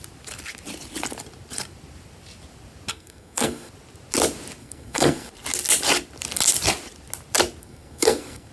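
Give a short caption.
Thick slime being stretched, lifted and pressed by hand in a glass dish, giving sharp sticky pops and crackles.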